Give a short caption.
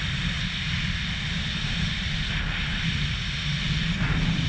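Freefall wind rushing hard over a helmet-mounted camera's microphone during a wingsuit flight: a loud, steady roar with no break.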